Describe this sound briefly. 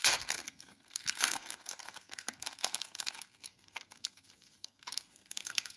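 Foil wrappers of Upper Deck hockey card packs crinkling and tearing as they are ripped open by hand. It comes in dense crackly spells.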